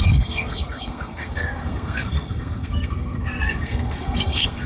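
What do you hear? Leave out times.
A flock of water birds in the shallows calling over and over, many short arching calls overlapping. Wind rumbles on the microphone.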